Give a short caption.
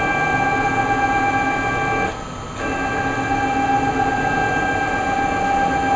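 Stepper motors of a JCUT-6090A CNC router whining steadily as its axes are jogged.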